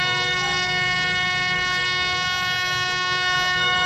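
An approaching diesel locomotive's air horn held in one long, steady blast at a single unchanging pitch, with a low rumble underneath.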